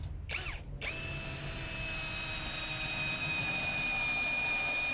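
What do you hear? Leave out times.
Dekton cordless drill driving a hole saw into galvanized sheet-steel channel: a steady high motor whine with metal-cutting grind that grows louder under load.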